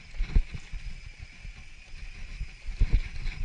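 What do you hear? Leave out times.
Mountain bike descending rough, dry singletrack at speed: a continuous, irregular clatter of low thumps and knocks as the tyres and suspension hit rocks and roots, over a steady hiss of the tyres rolling on dirt.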